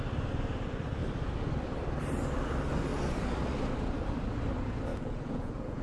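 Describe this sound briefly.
GS adventure motorcycle's engine running steadily under way, with road and wind noise, as it rides from a smooth concrete bridge deck onto a rough gravel and dirt road.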